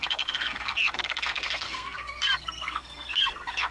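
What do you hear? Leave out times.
Shorebirds calling: many short, sharp calls.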